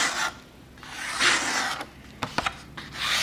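Ganzo G719 automatic knife's blade slicing through a sheet of paper in three separate strokes, each a short rasping hiss, with a few small ticks between the second and third. The paper cuts cleanly as the out-of-box edge is tested, and the edge is super sharp.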